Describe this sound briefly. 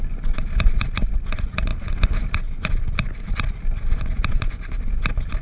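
Downhill mountain bike ridden fast over a rough dirt and grass track: a constant low wind rumble on the microphone, with frequent sharp clicks and rattles from the bike as it hits the bumps.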